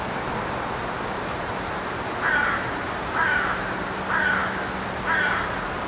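A crow cawing four times, about a second apart, each caw harsh, short and falling in pitch, faint against a quiet hiss.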